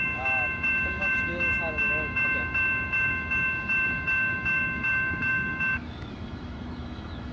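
Railroad grade-crossing warning bell ringing rapidly, about two and a half strikes a second, and cutting off suddenly about five and a half seconds in. A steady low rumble runs underneath.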